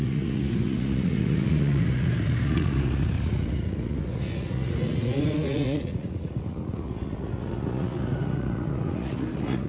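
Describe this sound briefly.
Dirt bike engines revving on a motocross track, the pitch rising and falling as the riders work the throttle over the jumps.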